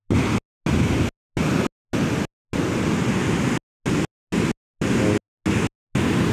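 Ocean surf breaking and foaming up a sandy beach, a steady rush of noise. It cuts out to silence over and over, roughly every half second, with one longer unbroken stretch about two and a half seconds in.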